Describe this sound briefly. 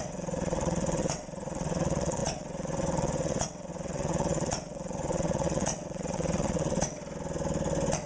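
A 1928 Maytag Model 92 single-cylinder two-stroke engine running.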